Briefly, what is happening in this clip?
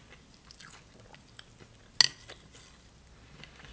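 A woman chewing and eating funchoza glass noodles with chicken and vegetables close to the microphone, with scattered short sharp clicks and crunches.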